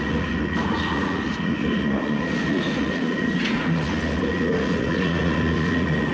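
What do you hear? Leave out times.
Indoor hall ambience: a steady low rumble under a constant thin high hum, with indistinct voices in the background and a few sharp clicks.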